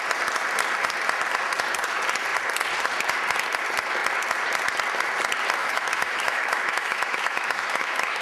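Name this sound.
audience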